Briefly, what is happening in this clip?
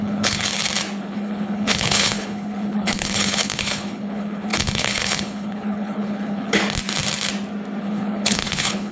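Hobart 140 MIG welder running flux-core wire, laying short tack and stitch welds on sheet steel.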